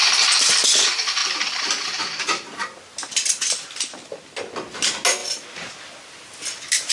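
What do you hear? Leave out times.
Hand-held power tool cutting through the van's rusty sheet-steel wheel arch: a short run, a brief burst.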